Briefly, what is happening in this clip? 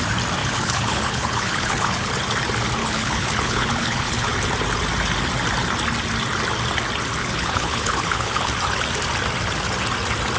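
Small garden pond waterfall running steadily, water trickling over stacked stones into the pond.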